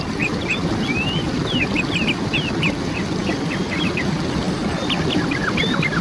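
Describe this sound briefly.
Steady rush of a waterfall, with birds chirping over it in bouts of quick, short, downward-slurred chirps.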